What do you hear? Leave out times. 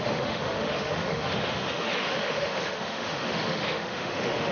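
Freight train of open-top coal hopper cars rolling past across a steel truss bridge: a steady rumble and rattle of steel wheels on the rails, with scattered clicks from the wheels.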